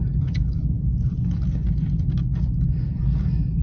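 Close-up chewing of a mouthful of savory egg crepe wrapped around a Chinese donut: faint, irregular wet mouth clicks over a low steady hum.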